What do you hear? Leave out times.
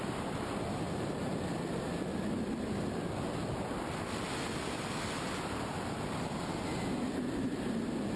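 Loud, steady wind rushing over the microphone of a camera on a hang glider's wing in flight.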